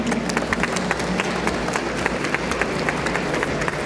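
Light, scattered audience applause: many irregular hand claps at an even level.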